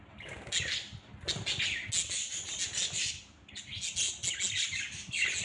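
Budgerigars chirping and chattering in bursts, with a short pause a little past the middle.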